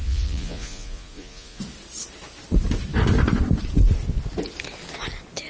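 Soft low thumps and rustling of handling noise on a studio microphone, loudest about four seconds in, with faint whispering.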